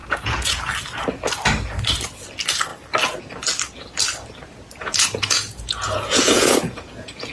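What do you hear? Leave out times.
Close-miked eating: biting and chewing braised meat and rice.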